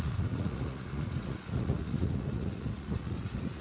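Wind buffeting the camera's built-in microphone in uneven, rumbling gusts.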